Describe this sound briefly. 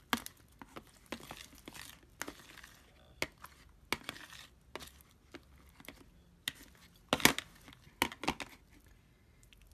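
Homemade slime being mixed, giving irregular sticky clicks, snaps and crackles.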